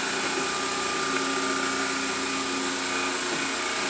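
Steady machine hum with a high whine.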